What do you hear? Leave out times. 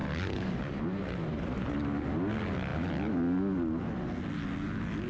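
Motocross dirt bike engine racing under hard throttle, heard close from the rider's helmet.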